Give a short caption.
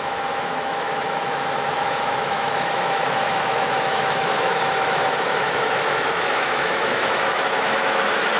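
Loram RG314 rail grinder passing close by while grinding the rail: a loud, steady, dense rasp of the grinding stones and machinery.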